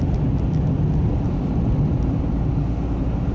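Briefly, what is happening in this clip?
Steady low rumble of a car on winter tyres driving over a snow- and ice-covered highway, road and engine noise heard from inside the cabin.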